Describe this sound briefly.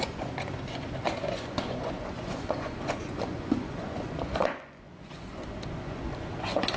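Hands handling a cardboard box, paper inserts and a cable: scattered clicks, taps and rustles.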